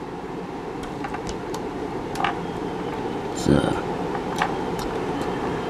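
Light, scattered clicks and taps of oscilloscope probes and clip leads being handled and hooked onto a breadboard circuit, with a short low thump a little past halfway, over a steady background hum.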